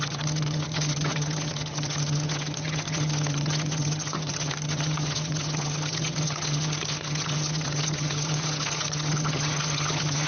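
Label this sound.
campfire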